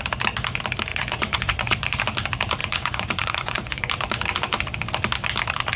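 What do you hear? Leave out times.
Typing on an Akko ACR67 mechanical keyboard with a polycarbonate plate, foam and tempest mods, lubed and filmed JWK switches and doubleshot ABS keycaps, the keystrokes giving heavy popping sounds.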